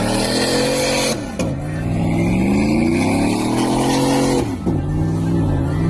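Pickup truck engine revving hard during a burnout, the rear tyres spinning in smoke. The pitch climbs in long runs, drops sharply about a second in and again near the end, and climbs again each time.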